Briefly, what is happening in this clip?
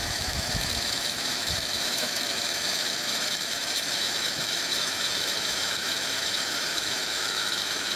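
Zipline trolley pulleys running along the steel cable as a rider glides in, a steady whirring hiss.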